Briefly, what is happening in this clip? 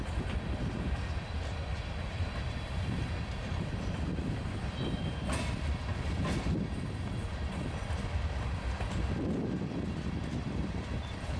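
Freight train cars rolling past on the rails: a steady rumble with the clickety-clack of wheels over rail joints and a few sharp knocks.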